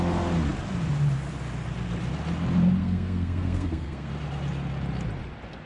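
Outboard motor of a small fishing boat running under way, its note shifting about a second in and dying away a little past five seconds, leaving only water noise.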